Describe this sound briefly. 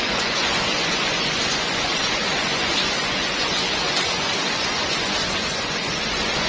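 Heavy rain falling on a paved street and the roofs and awnings around it: a dense, even hiss that swells and eases slightly.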